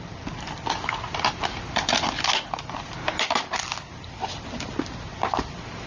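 Plastic DVD case and discs being handled, with discs snapped on and off the case's centre hub: a run of sharp plastic clicks and clacks, loudest about two and a half and three and a half seconds in, with a last pair of clicks near the end.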